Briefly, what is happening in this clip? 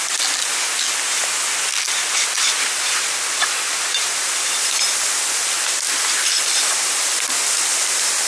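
A cleaver cutting through a crisp-skinned whole roast duck, with scattered sharp crackles and clicks as the blade goes through skin and joints. A steady hiss lies under it.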